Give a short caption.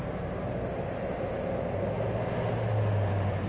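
Traffic passing on the interstate below.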